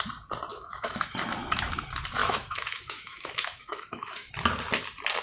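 A small paper packet being torn open by hand and the plastic bag inside crinkling: irregular crackles and rustles.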